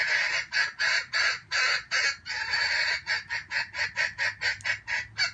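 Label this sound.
chicken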